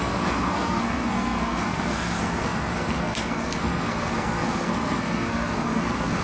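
Steady low hum and hiss of background room noise, with one sharp click about three seconds in.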